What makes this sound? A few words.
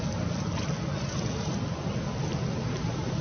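background rumble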